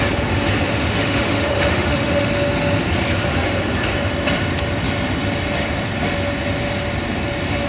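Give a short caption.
Softronic Hyperion electric multiple unit rolling through the station, its wheels ticking over the rail joints.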